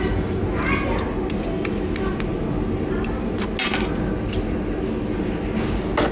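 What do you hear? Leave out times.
Handling noise: plastic packaging crinkling and earphone cables and parts being handled, with scattered small clicks and taps.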